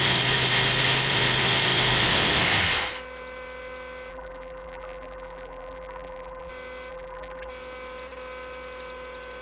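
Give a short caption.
Homemade band sawmill starting up abruptly and running with a steady hum.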